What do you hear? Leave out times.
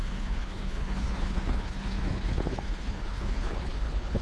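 Cab interior of a Hyundai HR light truck cruising at highway speed: steady engine drone and road noise, with small rattles and ticks throughout.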